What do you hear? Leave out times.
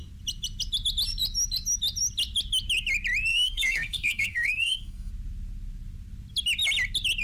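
Caged orange-headed thrush (anis merah) singing loudly in full voice, in repeated bouts of rapid whistled, warbling phrases with sweeping notes.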